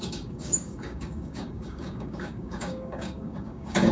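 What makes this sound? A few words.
screwdriver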